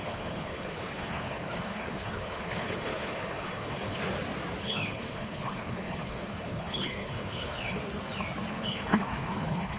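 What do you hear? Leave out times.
Forest insects in a steady, high-pitched chorus.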